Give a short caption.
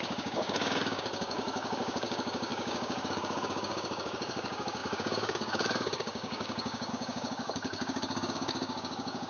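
Royal Enfield single-cylinder motorcycle engine running at a steady idle with an even, rapid pulse, picking up briefly a few times.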